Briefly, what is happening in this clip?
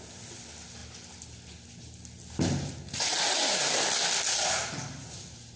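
Plastic stretch film pulled off its roll and wrapped around a cardboard box.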